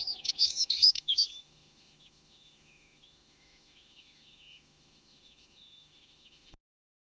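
Songbirds chirping and singing, busiest and loudest about a second or two in, with fainter calls after; the sound stops abruptly near the end.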